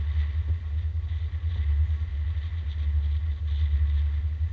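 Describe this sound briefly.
Motorboat under way: a steady low rumble from its engine, with an even hiss of water and wind over it.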